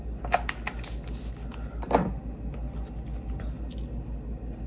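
Hands handling and pressing a glued cardstock strip onto a card: faint paper rustling and rubbing with a few soft clicks and taps, the loudest about two seconds in.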